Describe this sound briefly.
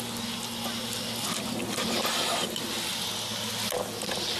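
Knife cutting on a wooden cutting board: irregular knocks and scrapes, with a low steady hum underneath.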